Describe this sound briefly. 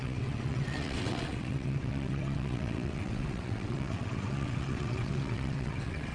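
Hot oil bubbling and sizzling as battered food deep-fries in a large steel wok, over a steady low rumble, with a few short clicks of metal tongs.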